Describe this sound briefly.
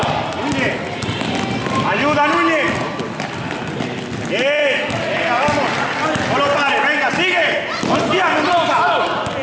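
Basketball being dribbled on an indoor court floor, amid continual shouting voices.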